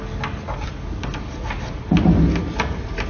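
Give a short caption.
A steel mortise lock case is handled and worked into a wooden door.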